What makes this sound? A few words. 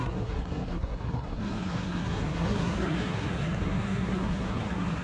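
small engine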